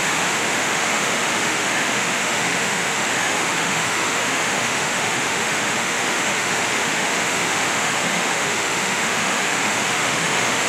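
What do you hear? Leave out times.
Torrential typhoon rain pouring steadily, a dense, even hiss of heavy rainfall hitting the ground and roofs.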